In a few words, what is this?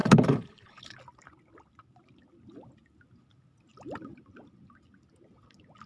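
water splashing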